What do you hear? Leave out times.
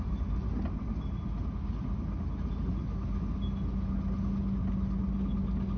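Truck's diesel engine running as it rolls slowly, heard from inside the cab: a steady low rumble.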